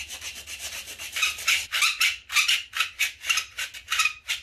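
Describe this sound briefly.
Hand file rubbing on a short piece of metal pipe in two runs of quick back-and-forth strokes, between scattered sharp clanks of metal tools and pipe.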